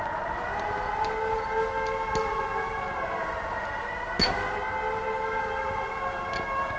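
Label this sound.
siren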